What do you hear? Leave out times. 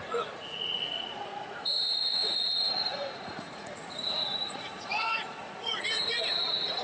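Referees' whistles in a busy wrestling arena.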